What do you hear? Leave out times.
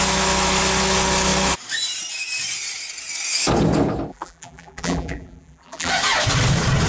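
Gas-engine pressure washer running.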